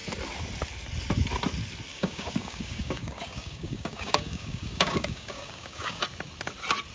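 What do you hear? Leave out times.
Metal spatula stirring and scraping the bottom of a large steel pot of frying meat, split peas and tomato paste over a wood fire, with a sizzling hiss under the repeated scrapes and clicks.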